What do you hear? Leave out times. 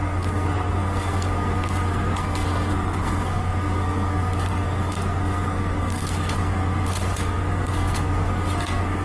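Pages being leafed through in short, scattered rustles while searching for a passage, over a steady low electrical hum.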